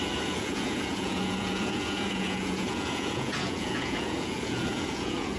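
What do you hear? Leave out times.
Steady mechanical noise of milking-parlour machinery running.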